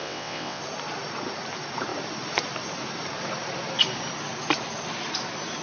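Insects in the forest droning steadily on one high pitch, with a few sharp clicks about two and a half, three and a half and four and a half seconds in.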